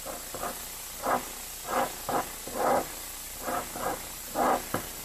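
Pen drawing on paper: a series of about nine short strokes, some a little louder than others. A single soft low knock comes near the end.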